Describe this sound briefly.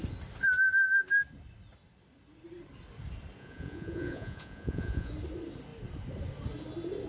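Domestic pigeons cooing, with low rising and falling coos repeating throughout.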